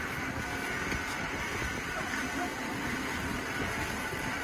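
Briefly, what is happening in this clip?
A noisy bicycle ridden along a path: steady tyre and mechanical noise.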